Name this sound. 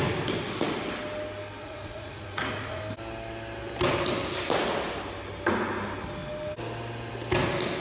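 cricket ball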